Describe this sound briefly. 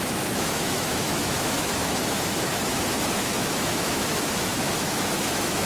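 Floodwater rushing through a small creek in full flood, churning over whitewater rapids in a loud, steady rush.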